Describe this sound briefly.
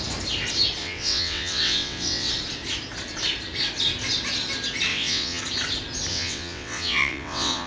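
Nature recording of many birds calling.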